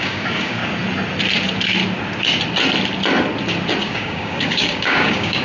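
A dozen or so irregular sharp taps and knocks over about five seconds as a cat pounces and scrabbles about on a tiled floor, starting about a second in.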